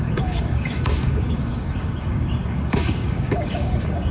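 A basketball bouncing off an outdoor hard court: two single sharp bounces, about two seconds apart.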